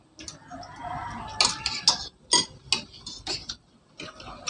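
Spoons and forks clinking and scraping against plates as several people eat at a table: irregular light clinks, about two a second.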